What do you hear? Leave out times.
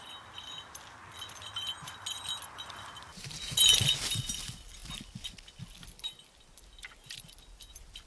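Jingling of a dog's collar as the Vizsla moves about, small metallic rings and clicks.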